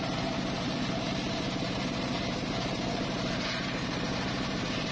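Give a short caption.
Engine-driven homemade circular saw bench ripping a gmelina (white teak) log: a steady high hiss of the blade cutting through the wood for almost half the time.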